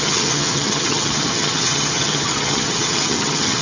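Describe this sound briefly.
Diced onions, bell peppers, celery and garlic sizzling steadily in the hot stainless steel inner pot of an Instant Pot on sauté, stirred with a silicone spatula.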